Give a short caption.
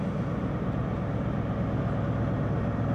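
A train on the move: a steady low drone.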